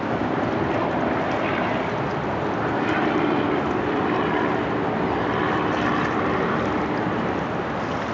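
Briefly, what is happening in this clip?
Steady outdoor wind and waterfront background noise.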